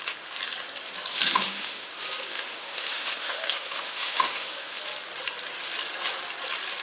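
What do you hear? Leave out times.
Boiled, shredded chicken sizzling as it fries in a little oil in a nonstick pan, stirred with a silicone spatula that adds frequent light clicks and scrapes over the steady hiss.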